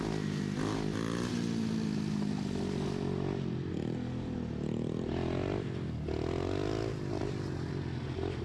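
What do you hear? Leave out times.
Dirt bike engines running and revving, the pitch rising and falling again and again.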